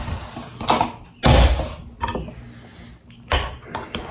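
A metal spoon clinking and scraping against a bowl of chili, in short irregular clicks, with one loud knock about one and a half seconds in.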